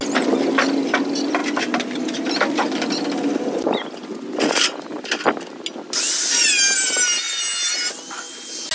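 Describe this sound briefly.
Angle grinder with a cutting disc cutting sheet steel in several separate runs, its whine rising and falling in pitch as it spins up, bites into the metal and winds down.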